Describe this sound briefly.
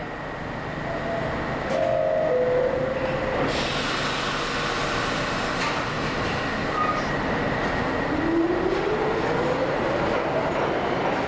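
R62 subway train leaving a station.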